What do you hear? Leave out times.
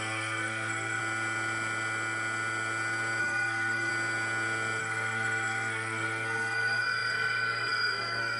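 Electric motor and propeller of an RC Sbach 342 aerobatic model in flight, heard from inside its canopy: a steady whine over a deep propeller hum, its pitch drifting slowly up and down.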